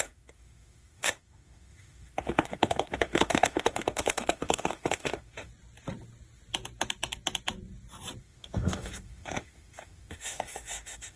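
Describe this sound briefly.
Handmade paper craft pieces being handled close to the microphone: stiff paper crinkling and rustling in several spells, with sharp clicks and taps of paper between them.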